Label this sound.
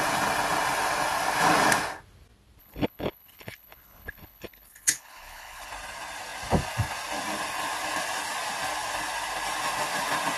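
lighter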